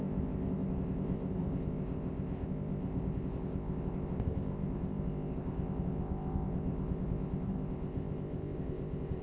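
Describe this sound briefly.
Steady cabin noise inside an Airbus A320 taxiing, its jet engines running at low power with the rush of the cabin air.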